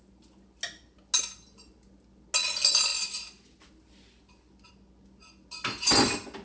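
Kitchenware clattering: two light glassy clinks, a rattling scrape around two and a half seconds in, and a heavier clunk about five and a half seconds in.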